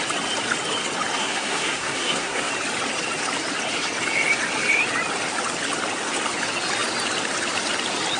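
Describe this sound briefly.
Shallow rocky river flowing over and between boulders: a steady, continuous rushing and babbling of water.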